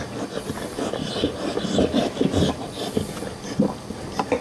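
An American Staffordshire Terrier mother licking and nuzzling her newborn puppy on a fleece blanket: irregular soft wet clicks and rustles, with a louder burst of sound near the end.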